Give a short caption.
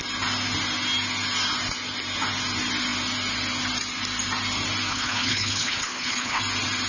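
Automatic bottle filling and capping machine running: a steady motor hum and hiss with frequent small clicks and knocks as the star wheel indexes the bottles through filling and capping.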